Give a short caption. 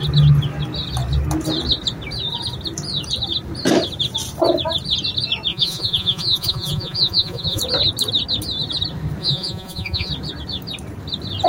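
Chicks peeping continually in quick, high chirps beside their mother hen, with the hen's low clucks now and then. Faint throughout, with a few sharp clicks.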